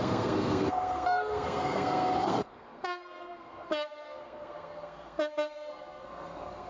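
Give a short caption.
Train horns from one train after another: quick short toots and longer held blasts, several stepping down from a higher note to a lower one, with the noise of trains running through between some of them. The horns cut in and out abruptly.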